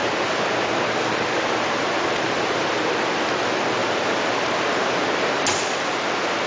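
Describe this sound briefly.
Steady loud noise of running industrial machinery, with a low hum underneath.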